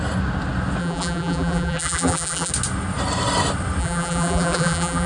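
Gas stove igniter clicking rapidly, about ten clicks in under a second, as the burner under a frying pan is lit, over a steady low hum.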